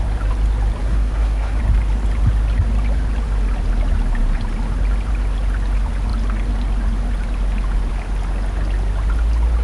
A lovely day in the Quantocks walking from Dead Woman's Ditch to Higher Hare Knap and down through Somerton Combe and back up towards Black Hill. A few ossicle shots of sound as we walked together and mixed into a Quantock Composition using an Olympus LS 14 with onboard mics